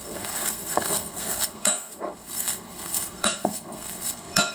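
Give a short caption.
Metal spoon stirring thick curd-and-flour dough in a glass bowl: soft scraping broken by four sharp clinks of the spoon against the glass.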